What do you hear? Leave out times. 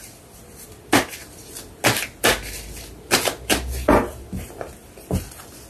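A deck of cards being shuffled overhand by hand, giving irregular sharp slaps and taps of the cards.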